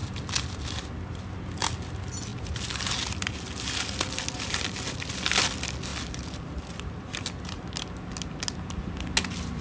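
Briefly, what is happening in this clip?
Plastic bubble-wrap packaging being torn open and handled, crinkling and crackling.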